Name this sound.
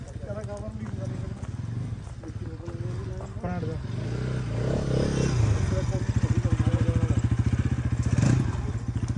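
motorcycle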